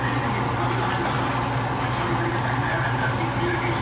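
A pot of water boiling with pasta on a stove, giving a steady low hum with an even hiss over it.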